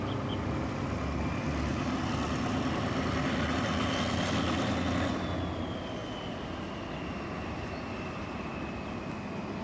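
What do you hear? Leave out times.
Hitachi 8FA-36C diesel-electric locomotive running as it draws a container train slowly forward.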